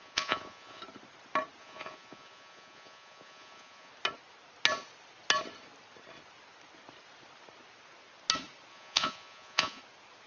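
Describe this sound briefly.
Hand-held stone hammer striking hot steel on a stone anvil.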